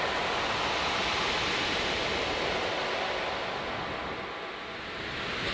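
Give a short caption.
Ocean surf: a steady rush of breaking waves that ebbs and swells again.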